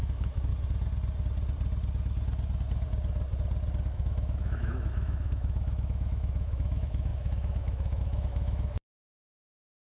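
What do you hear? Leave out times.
Motorcycle engine running at low speed, a steady low sound.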